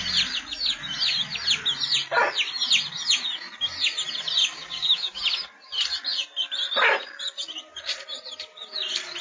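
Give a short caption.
A brood of chicks peeping without pause in quick, high cheeps, with a mother hen's low clucking rising at times underneath.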